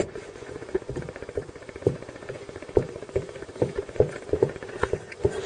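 Soft, irregular taps and knocks, about two a second, as a thumb presses and crimps the pastry edge of a pie down onto its plate on a worktop.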